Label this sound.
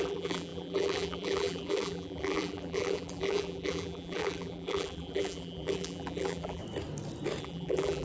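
chewing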